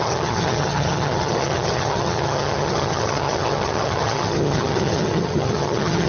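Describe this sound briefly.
Heavy thunderstorm rain pouring steadily.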